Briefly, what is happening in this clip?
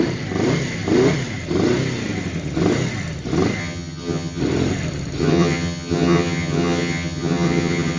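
Benelli 250 Quattro's small four-cylinder engine running unevenly.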